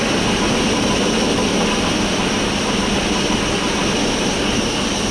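Steady hum and hiss of running machinery, even and unchanging.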